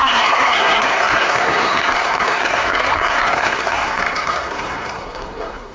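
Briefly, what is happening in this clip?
Audience applauding and cheering.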